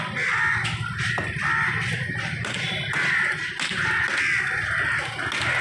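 A large knife chopping paarai (trevally) on a wooden block, sharp strokes at an irregular pace of about one a second, with crows cawing repeatedly.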